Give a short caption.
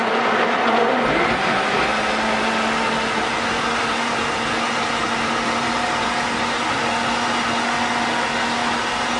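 A few clicks from the dial of a Tefal Blendforce countertop blender.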